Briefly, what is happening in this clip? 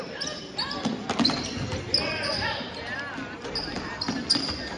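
Basketball being dribbled on a hardwood gym floor, with short high sneaker squeaks from players running and background voices echoing in the gym.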